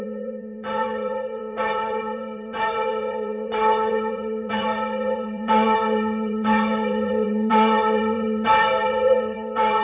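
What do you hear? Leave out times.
Church bell ringing. It starts suddenly out of near silence.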